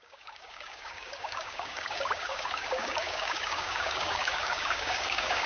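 A stream of running water, babbling with many small bubbling blips, fading in from silence and growing steadily louder.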